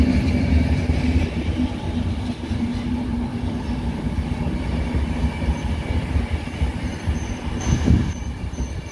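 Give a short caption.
FS E403 electric locomotive hauling a train of sleeper coaches past at speed.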